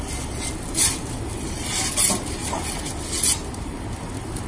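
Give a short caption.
Metal pizza turning peel scraping and clinking against the baking stone and oven mouth of an Ooni Koda 16 as the pizza is rotated, a few short sharp clinks.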